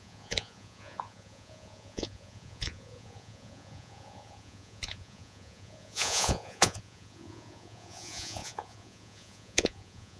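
Scattered, irregular soft clicks and taps of typing on a tablet's on-screen keyboard, with a brief rushing hiss about six seconds in.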